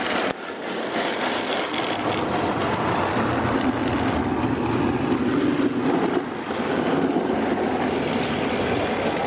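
Automatic car wash spraying water and soap over the car's windows and body, a steady dense rush heard from inside the cabin.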